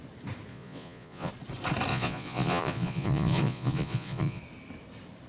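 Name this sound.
hamster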